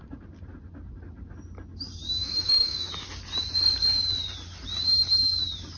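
Dog-training whistle blown in three long, slightly arching high notes of about a second each, starting a little over one and a half seconds in, with a fourth note beginning at the end. This is the whistle signal for 'search', sending the dog off to search.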